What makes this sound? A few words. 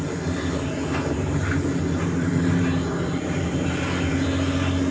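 motor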